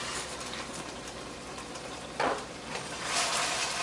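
Pasta sauce sizzling in a frying pan on an electric coil stove, with one short, sharp knock of cookware about halfway through. The hiss swells again near the end.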